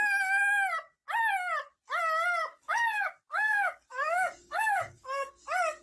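Newborn Bernese Mountain Dog puppy crying: one long high-pitched cry, then about a dozen shorter cries that each rise and fall in pitch, getting briefer and coming quicker toward the end.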